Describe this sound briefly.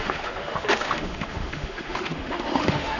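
Shallow seawater lapping and trickling over shoreline rocks, with a couple of sharp knocks.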